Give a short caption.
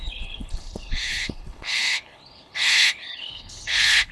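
Bird chirps and short whistles.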